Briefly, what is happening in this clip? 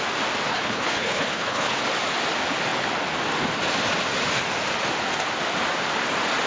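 Ocean surf: waves breaking and washing up the shore in a steady rush.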